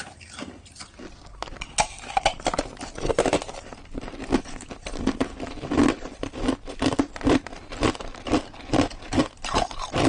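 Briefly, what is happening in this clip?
Ice being bitten and crunched.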